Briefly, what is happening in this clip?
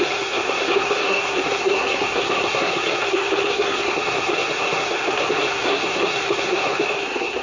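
Bakwan sayur (vegetable fritters) deep-frying in hot oil in a frying pan.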